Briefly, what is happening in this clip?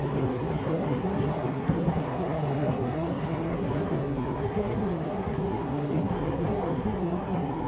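Inside a JR Central 373 series electric train running along the line: a steady rumble and hiss of the running gear.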